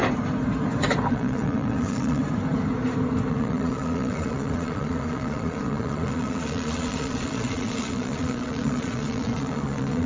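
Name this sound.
machine hum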